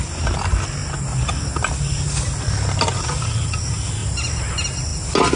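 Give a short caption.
A stone knocking against a terracotta flowerpot to crack it off a young fruit tree's root ball.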